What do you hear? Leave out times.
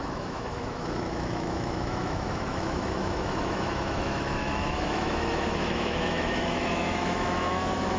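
Honda Cadet go-kart's four-stroke engine running flat out, heard onboard.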